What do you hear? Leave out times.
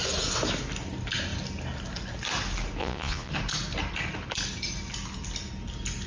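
Close-up wet chewing and lip-smacking of someone eating by hand, with irregular soft squelches as rice and curry gravy are mashed together in the fingers.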